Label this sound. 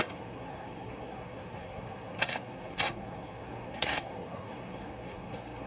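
steel tubing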